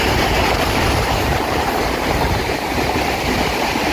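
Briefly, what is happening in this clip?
Ocean surf breaking on a sandy beach, a steady even wash of noise.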